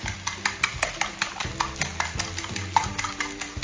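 Beaten eggs being whisked with a fork in a ceramic bowl: quick, even clicks of the metal against the bowl, about four or five a second.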